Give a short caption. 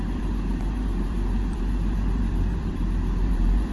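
Diesel engines of a Class 175 diesel multiple unit running with a steady low hum at the platform.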